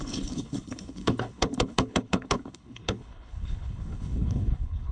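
A rapid run of about ten sharp clicks or taps over nearly two seconds, then low wind rumble on the microphone.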